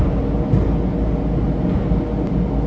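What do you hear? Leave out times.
Steady hum of gym ventilation or air handling.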